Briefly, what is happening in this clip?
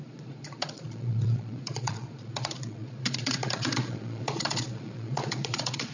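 Keystrokes on a computer keyboard, typed in quick bursts of clicks, over a low steady hum.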